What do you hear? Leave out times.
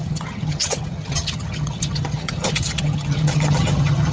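Close-up eating sounds: wet chewing, lip-smacking and sucking as fish-head pieces from a curry are eaten by hand, with many short sharp smacks and clicks.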